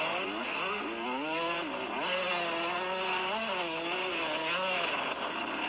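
Youth dirt bike engine under way, its pitch climbing and dropping several times with the throttle.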